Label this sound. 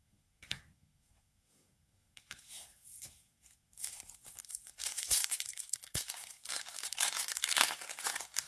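card wrapper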